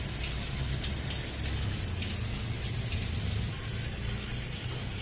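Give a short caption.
Battery-powered toy steam train running round a plastic track, pulling its wagons: a steady whirr from its small electric motor and gears, with scattered light clicks.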